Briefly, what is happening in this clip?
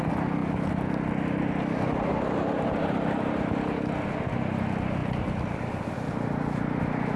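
Motor traffic on the highway beside the path: steady engine and tyre noise.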